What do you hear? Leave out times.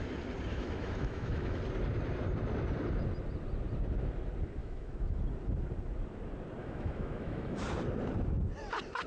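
Boeing CH-47 Chinook tandem-rotor military helicopter flying past, with the rapid beat of its rotors and engine noise.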